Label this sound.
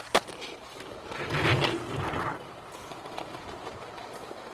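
skateboard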